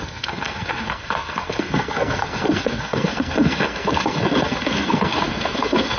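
A Paso Fino horse's hooves splashing quickly through a shallow, stony creek: a fast, close run of splashes and knocks.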